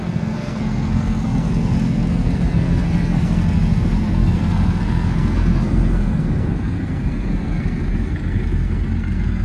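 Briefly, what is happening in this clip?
Truck engine running close by.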